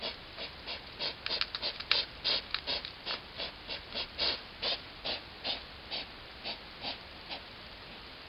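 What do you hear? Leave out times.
A hedgehog eating crunchy food from a dish.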